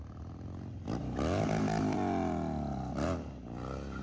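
Cruiser motorcycle engine revved hard about a second in as the bike is spun in donuts, its pitch sagging over the next two seconds, with another short, sharp rev near three seconds.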